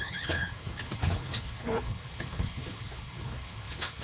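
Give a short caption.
The rebuilt Y1 railcar's Volvo diesel engines idling with a steady low rumble while standing still.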